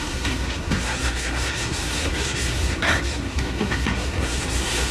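Scrubbing at a kitchen sink: a soft, steady rubbing, with one brief louder stroke about three seconds in.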